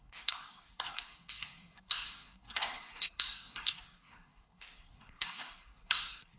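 Hand socket ratchet clicking in short, irregular bursts while backing out valve cover bolts, a few sharp ticks at a time with brief pauses between strokes.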